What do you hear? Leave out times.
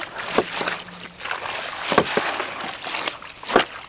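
Hand mixing and squeezing a large steel bowl of finely shredded raw cabbage with salt: rustling with many irregular sharp crackles as the leaves are turned over and pressed.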